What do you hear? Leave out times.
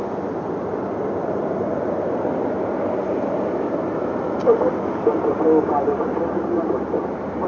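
Twin-engine jet airliner's engines running steadily at taxi power, an even continuous rumble.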